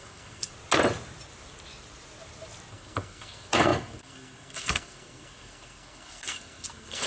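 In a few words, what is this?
cleaver chopping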